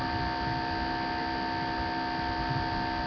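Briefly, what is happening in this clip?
Steady electrical hum and hiss with several constant tones, from a webcam's recording.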